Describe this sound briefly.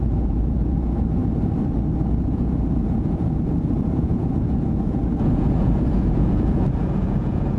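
Boeing 747 in flight heard from the passenger cabin: the steady low rush and hum of the jet engines and airflow.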